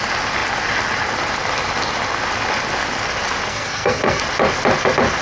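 Chicken, pork and onions sizzling in a frying pan with a steady hiss; about four seconds in, a wooden spatula knocks against the pan some seven times in quick succession as the food is stirred.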